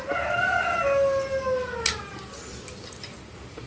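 A cat meowing once, a long drawn-out meow that wavers and then falls in pitch as it trails off after about two and a half seconds. A single sharp click about two seconds in.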